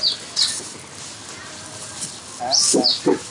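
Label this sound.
bird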